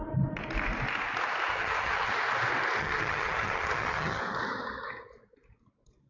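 Applause from a small group of people, starting about half a second in and fading out after about five seconds, then near silence.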